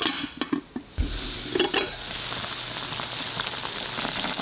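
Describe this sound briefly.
Clinks and taps of chicken pieces and a utensil against a glass pot.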